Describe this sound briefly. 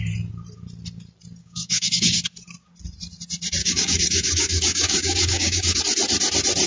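Fingers rubbing and blending pastel on paper.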